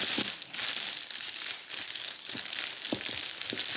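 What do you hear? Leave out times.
Thin plastic sheet crinkling and crackling as hands press it down into a glass jar, packing down the fermenting rice and fish.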